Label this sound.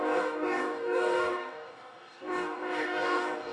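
train horn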